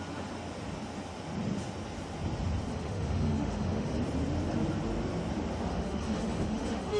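Low engine and road rumble heard from inside a moving vehicle, with faint voices in the background. A little before the end, a loud, steady pitched tone starts and holds.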